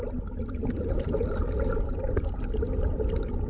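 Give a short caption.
Water rushing and gurgling past a camera held underwater beside a sailboat's hull moving under sail, heard as a muffled low wash.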